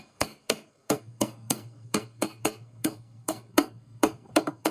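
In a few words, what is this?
knocking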